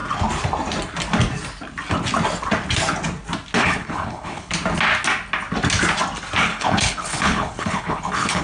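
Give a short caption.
A Boston terrier making vocal noises as it attacks a large inflatable exercise ball, with many irregular knocks and scuffles as the ball and the dog's feet hit the cabinets and wooden floor.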